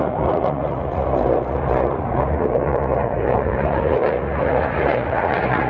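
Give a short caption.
Jet noise from a General Dynamics F-16 Fighting Falcon flying display manoeuvres overhead: a loud, continuous rumble.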